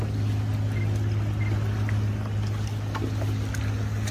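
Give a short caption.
Steady low hum of a boat motor running, with a few faint ticks over it.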